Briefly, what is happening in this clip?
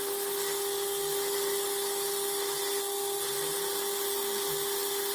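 Metal lathe running and cutting an Ergal aluminium bar: a loud, steady whine with the hiss of the tool peeling off aluminium chips.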